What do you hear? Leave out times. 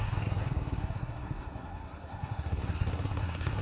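Motorcycle engine running steadily under way.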